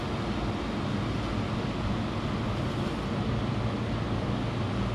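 Steady low machine hum with an even hiss, holding level throughout, from equipment running in the background.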